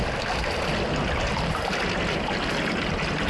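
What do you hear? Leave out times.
Water rushing and splashing along a one-person outrigger canoe's hull under steady single-blade paddle strokes, with scattered small splashes and wind on the microphone.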